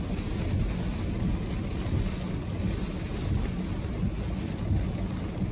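Storm wind gusting against a car with rain on the windshield, heard from inside the cabin as a low, uneven rumble.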